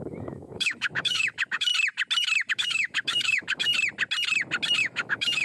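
Francolin (teetar) calling: a rapid, even series of loud, sharp notes, each falling in pitch, about four a second for roughly five seconds, starting about half a second in.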